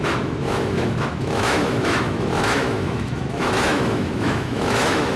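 Many motocross bikes running together, their riders blipping the throttles in quick, overlapping revs over a steady engine drone.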